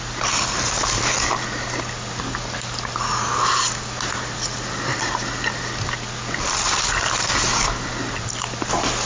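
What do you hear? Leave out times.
Scattered soft rustles, crinkles and handling noises from a plastic bag of marshmallows being handled and marshmallows being set down, over a steady low hum.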